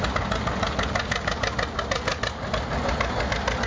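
Two-cylinder engine of an old John Deere tractor running at low speed, with a quick, even popping beat.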